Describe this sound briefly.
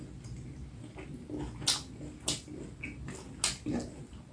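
Close-miked eating of beef curry and rice: wet chewing and mouth smacks, with irregular sharp clicks.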